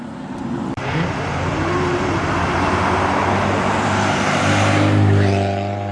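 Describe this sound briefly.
Cars driving past one after another under hard acceleration, engines and exhausts loud.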